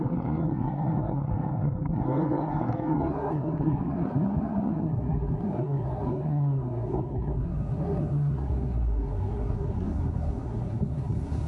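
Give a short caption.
Chrysler 300's 6.4-litre Hemi V8, fitted with long-tube headers and a Corsa exhaust, running while the car is driven.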